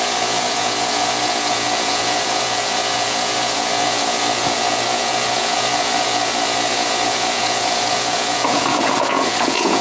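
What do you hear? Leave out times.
Radley bench grinder running free with its wire wheel spinning and nothing against it: a steady motor hum with a high hiss.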